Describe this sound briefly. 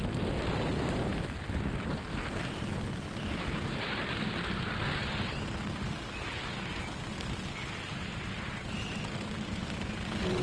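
Airflow buffeting the helmet camera's microphone during a parachute descent under an open canopy.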